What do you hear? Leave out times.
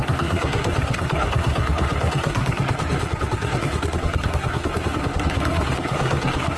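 Engine of a motorized outrigger fishing boat running slowly with a steady, rapid, even beat.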